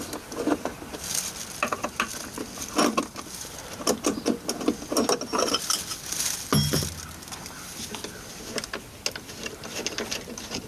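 Scattered clicks, taps and light rattles as the parts of a homemade plywood pulley-and-motor door mechanism are taken apart by hand, with one heavier knock about six and a half seconds in.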